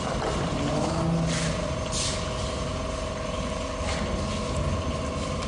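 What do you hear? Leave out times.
Sliced raw onions being tossed and squeezed by hand in a metal bowl, giving a few soft rustles. A steady low hum runs underneath.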